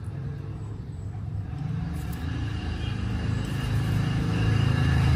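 A motor vehicle's engine running, a low steady hum that grows steadily louder from about one and a half seconds in.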